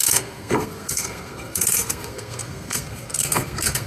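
Short, irregular mechanical clicks and rasps, about one a second, as a hand tool pushes the brake caliper pistons back. The pistons go back easily under light pressure, the sign of a caliper that isn't sticking.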